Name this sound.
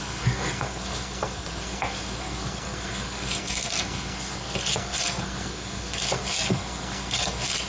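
kitchen utensils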